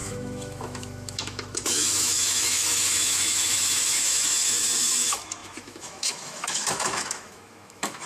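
A power ratchet runs in one steady, loud, hissing burst of about three and a half seconds, then stops abruptly. Several sharp clicks and knocks of the tool against metal follow.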